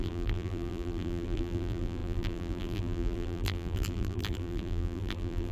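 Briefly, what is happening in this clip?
Steady low rumble with a constant hum, typical of an indoor range's ventilation system, with scattered light metallic clicks and clinks over it. No gunshots.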